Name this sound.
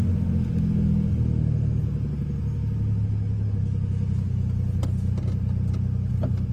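truck engine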